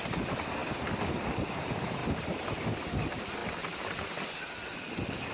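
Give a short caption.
Mountain bike descending a dirt downhill trail at speed, heard from a camera riding along with it: continuous rattling and knocking of the bike over bumps, tyre noise on dirt and wind rushing over the microphone.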